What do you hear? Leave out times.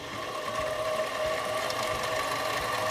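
Harbor Freight mini lathe's motor switched on with a click.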